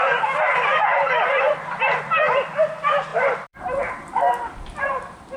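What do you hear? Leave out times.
A pack of beagles baying as they run a rabbit's trail, many voices overlapping.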